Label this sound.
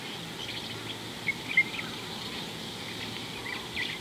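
bird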